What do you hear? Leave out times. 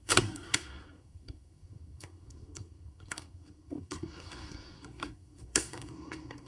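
Irregular light clicks and taps of small hand tools and plastic and metal parts being handled while an RC truck's rear axle assembly is taken apart, with a few sharper clicks among them.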